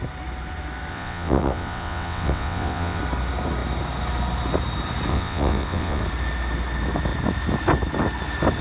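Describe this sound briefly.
A GWR Class 158 diesel multiple unit running past on the curved platform line, with a steady low diesel drone and clanks from the wheels over the track.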